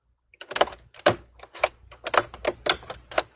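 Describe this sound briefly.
Irregular clicks, taps and short scrapes of a thin metal pry tool against the plastic frame and LCD panel edge of an all-in-one computer as the screen is worked loose.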